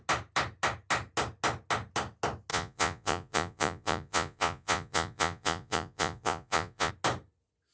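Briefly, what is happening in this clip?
Hammer peening rivets through a dory's lapped wooden planking.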